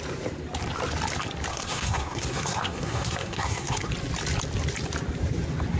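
A dry, crumbly stone-like block dunked into muddy water and squeezed by hand: water sloshing and splashing, with many sharp little crackles from about half a second in as the soaked block breaks down.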